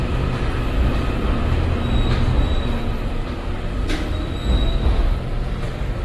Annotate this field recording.
From the station platform, To the station hall, Go outside the station, Footsteps